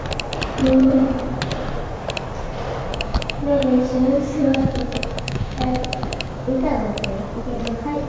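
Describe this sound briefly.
Typing on a laptop keyboard: soft, irregular key clicks, with faint voices murmuring in the background.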